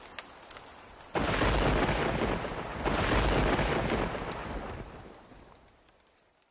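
Rain with two long rolls of thunder, the first breaking in suddenly about one and a half seconds in, the second about three seconds in and dying away toward the end.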